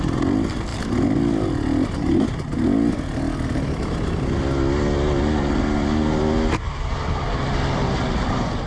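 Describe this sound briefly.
Two-stroke dirt bike engine revving up and down hard, heard close up from the rider's position, with repeated rising and falling pitch.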